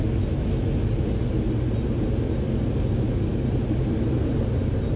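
Touchless car wash air-dryer blowers running steadily, a loud, even, deep rush of air heard from inside the car.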